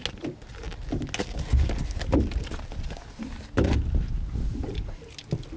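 A string of irregular knocks and thumps on a carpeted boat deck as a freshly landed flathead is handled with lip grips and flaps on the floor. The heaviest thump comes about three and a half seconds in.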